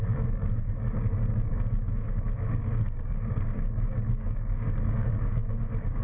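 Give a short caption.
Steady, loud low rumble of wind and road noise on a camera mounted on a moving bicycle, with road traffic running alongside.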